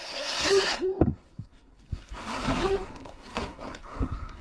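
Power drill whirring up with a rising whine, then boring a hole through the plastic of a milk crate in a few short bursts.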